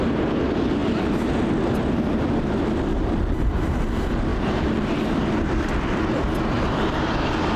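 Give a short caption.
Jet airliner engines running loud and steady.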